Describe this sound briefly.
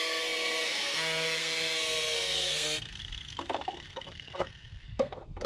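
Power tool running and cutting in two long runs, a steady pitched whine over a harsh hiss, with scattered knocks in the pause between.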